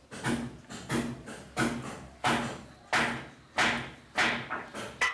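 Steady hammering on corrugated tin roofing sheets, about one blow every two-thirds of a second, each blow ringing briefly. The hammering comes from a tin roof being fixed on during house construction.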